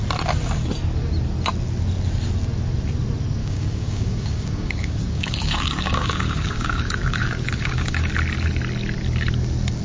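Liquid being poured into a container in a steady stream for about four seconds, starting around five and a half seconds in. A few sharp clicks and knocks come earlier.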